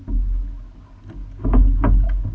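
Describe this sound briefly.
Water washing along the hull of a single rowing scull.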